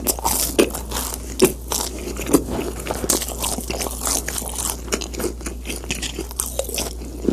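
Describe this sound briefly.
Close-miked chewing and biting of a cheese pizza, a dense run of small mouth clicks.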